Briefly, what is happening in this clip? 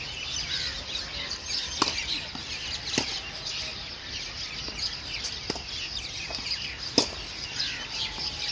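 Tennis ball being hit back and forth in a rally.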